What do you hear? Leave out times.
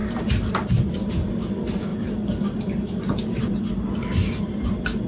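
Kitchen clatter.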